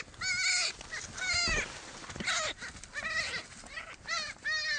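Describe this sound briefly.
An animal crying out again and again in dense scrub.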